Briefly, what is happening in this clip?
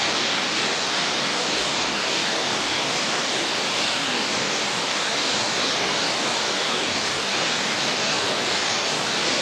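Rushing water of a fast mountain stream.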